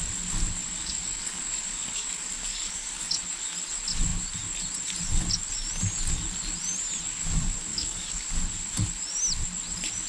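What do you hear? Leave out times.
Spotted dove feeding its squabs at the nest, with irregular soft thumps and rustling from the birds jostling. Scattered short high chirps sound over a steady high-pitched whine.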